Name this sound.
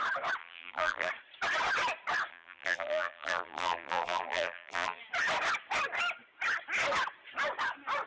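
dog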